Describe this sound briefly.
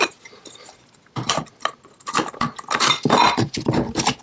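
Hand work on metal restoration parts.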